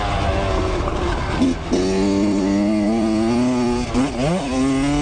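Kawasaki KX100 two-stroke single-cylinder dirt bike engine running under way on a gravel trail, heard close up from the bike. The engine pitch drops about two seconds in, and near the end the revs dip briefly and then climb again.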